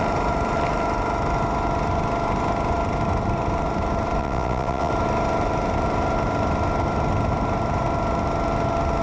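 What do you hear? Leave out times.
Small gasoline engine of a homemade rail cart running at a steady speed. It gives a steady whine over a rough low rumble.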